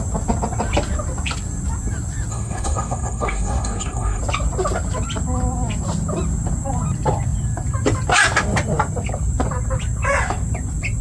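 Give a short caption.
A mixed backyard flock of chickens clucking softly while feeding.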